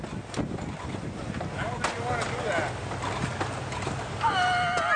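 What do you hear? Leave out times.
Horse-powered inclined treadmill driving a small grain separator: a steady mechanical rumble with a low hum and a run of small knocks, with wind on the microphone and people talking.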